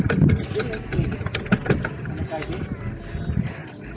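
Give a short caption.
Mountain bike rolling over a rough concrete and dirt road: a heavy low rumble of road and wind noise, with many sharp clicks and rattles from the bike.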